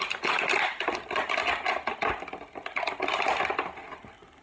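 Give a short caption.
Thin clear plastic packaging bag crinkling and crackling in a dense run of clicks as it is handled.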